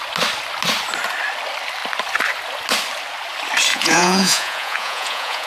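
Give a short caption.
Hammer striking a cold chisel set against a geode to crack it open.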